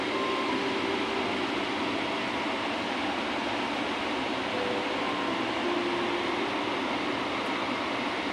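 Steady rushing hum of an airliner cabin, the air-conditioning and ventilation noise of a seated passenger cabin, with faint short tones now and then.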